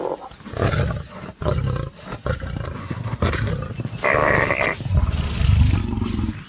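Lioness growling and grunting as she wrestles a kudu to the ground: a run of short, irregular growls, loudest about halfway through and again near the end.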